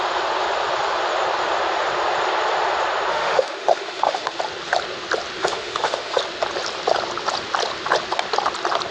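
A steady rush of moving water, then from about three and a half seconds in, irregular splashing and lapping of water.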